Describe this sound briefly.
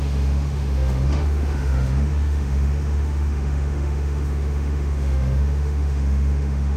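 Heavy diesel construction machinery running at a steady, loud low drone.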